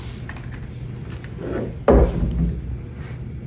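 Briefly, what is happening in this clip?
Scattered metallic clicks, taps and knocks of hand tools and metal parts as a CNC router's carriage is assembled.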